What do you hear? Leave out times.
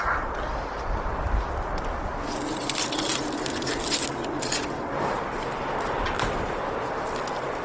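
Raw bison meat being cut and handled with a knife on a wooden table: quiet cutting and handling noises.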